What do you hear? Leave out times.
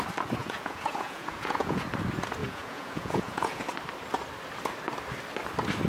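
Tennis rally on a clay court: sharp racket-on-ball strikes and players' footsteps on the clay, with indistinct voices in a few short stretches.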